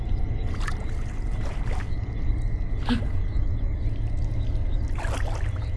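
Water dripping and splashing in a cave pool: four separate drips or small splashes over a deep, steady rumble.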